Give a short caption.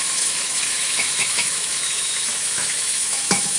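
Tomatoes, spices and onions sizzling in hot oil in an aluminium pressure cooker, stirred with a wooden spatula.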